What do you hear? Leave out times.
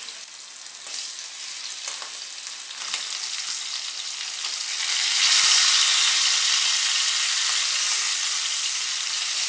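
Marinated fish pieces sizzling as they shallow-fry in hot oil, with scattered spits and crackles.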